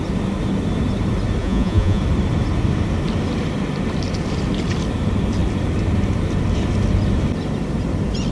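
Steady low rumble of distant city traffic, with a few faint, short high-pitched sounds over it.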